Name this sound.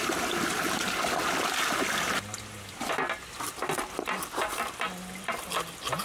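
stream water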